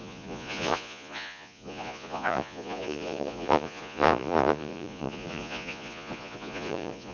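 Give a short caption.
Mountain bike riding over a rocky forest trail: tyres rolling over stone and the bike rattling, with irregular knocks and clatters and swells of wind noise on the microphone.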